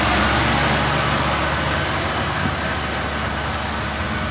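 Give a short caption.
Kubota M6040SU tractor's diesel engine running steadily under load while it pulls a rotary tiller through a flooded paddy field, with the tiller churning mud and water.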